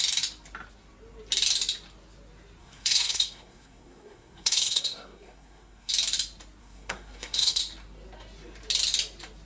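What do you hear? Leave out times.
Ratchet wrench being worked on a bolt.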